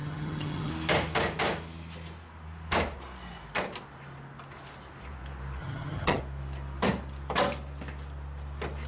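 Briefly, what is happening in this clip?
Sheet-metal repair strip being knocked and pushed into place under a car's rocker panel: irregular sharp knocks and taps, some in quick clusters.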